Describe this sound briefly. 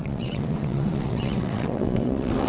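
Shallow water and small surf washing at the shoreline.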